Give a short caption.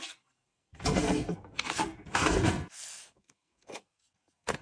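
Close-up handling sounds in short separate bursts.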